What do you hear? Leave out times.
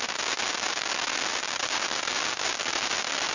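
Funke Feuerwand Funkencracker-Rotblinker, a fan-shaped firework fountain wall, spraying sparks with dense, continuous crackling from its cracker stars.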